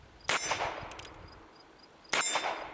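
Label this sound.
revolver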